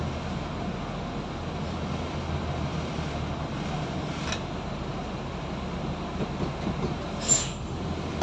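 Low, steady rumble of a coach bus's diesel engine and drivetrain, heard from inside the cabin as the bus creeps into its parking bay.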